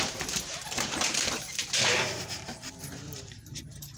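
Puppies on leashes moving about, with rustling and clinking from the leashes and handling, and a faint dog whine.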